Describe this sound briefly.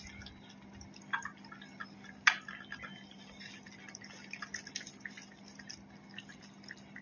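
Several cats lapping from a plate: faint, quick wet ticks and clicks, with a steady low hum underneath.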